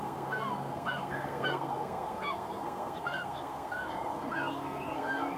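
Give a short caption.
A large flock of migratory birds calling all at once: a dense, unbroken chorus of short, overlapping rising-and-falling calls. A steady low hum comes and goes underneath.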